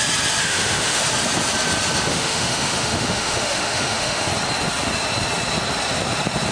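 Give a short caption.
F-35C jet engines (Pratt & Whitney F135 turbofan) on a carrier flight deck.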